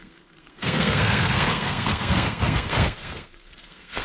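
A rough crackling rustle of loose attic insulation being handled, starting about a second in, lasting about two and a half seconds, then dying away.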